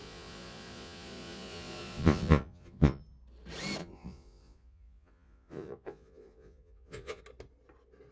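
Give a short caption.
Small metal brackets and screws handled with scattered clicks and scrapes.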